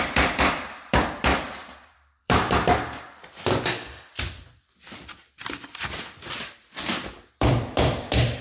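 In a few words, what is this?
hammer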